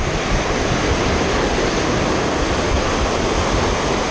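Ocean surf washing into the shallows, a steady rushing noise, with wind rumbling on the microphone.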